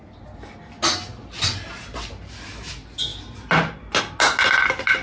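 Scattered sharp knocks and clinks of household objects, a few single ones spread apart, then a quick run of ringing clinks about four and a half seconds in.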